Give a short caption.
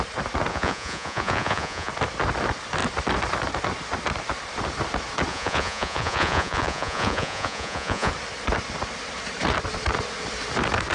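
Passenger express train running at speed: dense, irregular clatter and rattle of the coaches' wheels on the track, over a continuous rushing noise.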